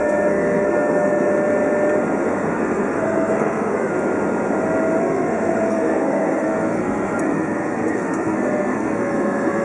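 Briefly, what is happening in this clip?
Cabin noise of a Boeing 767 taxiing after landing.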